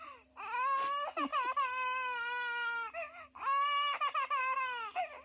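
A baby crying: two long, high wails of about two seconds each, a short pause between them.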